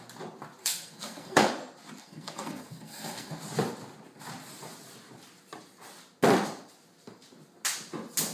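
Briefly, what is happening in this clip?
Parts and packaging of a new lawn mower being handled: irregular knocks, clatter and rustling, with several sharp bangs.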